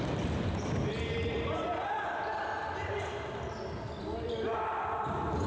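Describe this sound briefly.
Futsal being played in a large, echoing sports hall: players' voices shouting and calling throughout, with the ball being kicked and bouncing on the wooden floor.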